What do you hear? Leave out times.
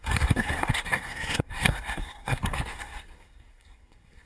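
Action camera lying on a trampoline bed being jostled and rubbed.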